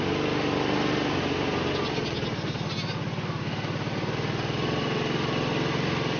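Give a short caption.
A utility vehicle's engine runs steadily at low speed while a herd of Kiko goats bleats.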